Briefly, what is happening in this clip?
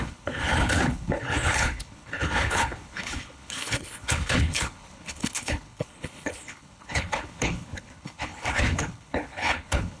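Small carving chisel scraping and paring the background of a wooden relief panel by hand, in many short, uneven strokes with a few longer scrapes.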